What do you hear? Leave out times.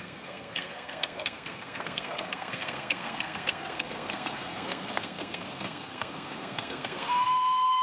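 A 10¼-inch gauge miniature steam locomotive, the H.C.S. Bullock Pacific "The Monarch", running past with its passenger train, its wheels clicking on the rails.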